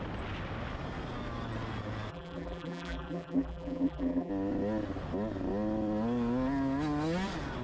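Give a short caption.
Dirt bike engine running hard on the track.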